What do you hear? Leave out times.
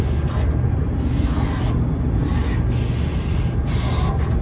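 Paint marker nib scratching across the painted steel of a freight car in short strokes, one after another, over a steady low rumble.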